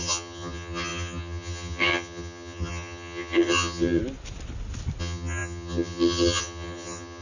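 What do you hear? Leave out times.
Young goat kids bleating.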